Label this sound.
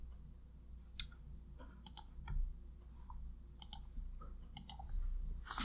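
computer mouse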